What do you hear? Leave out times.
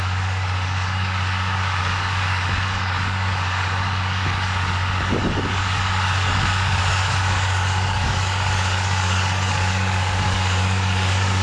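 John Deere tractor's diesel engine working under load as it pulls an Opico Vari Disc harrow through compacted, flood-damaged soil. The sound grows steadily louder as the tractor comes closer.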